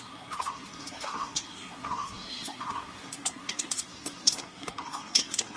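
A bird calling repeatedly, one short call about every three quarters of a second, over light crackling from ghee heating in an aluminium pot and a steady low hum.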